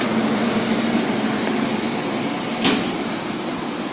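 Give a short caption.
Amtrak passenger train standing at the platform, its cars giving off a steady ventilation and electrical hum.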